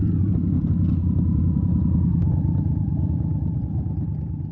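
Cruiser motorcycle engine running at low speed as the bike rolls slowly into a parking area, a steady low beat that fades down near the end.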